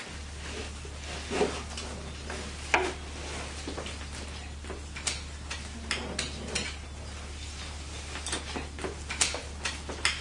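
Irregular light clicks and knocks of things being handled, with a steady low hum that comes in about half a second in.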